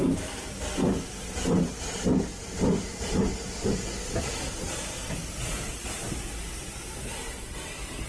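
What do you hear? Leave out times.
Small steam tank locomotive pulling away from a standstill.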